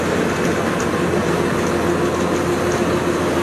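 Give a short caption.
Kubota DC93 rice combine harvester running steadily while cutting and threshing, a continuous machine drone with one steady hum held through it.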